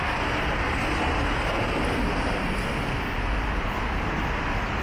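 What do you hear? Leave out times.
Steady city road traffic noise from passing vehicles.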